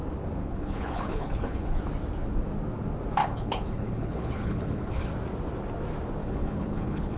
Helsinki, Finland - Port of Helsinki waves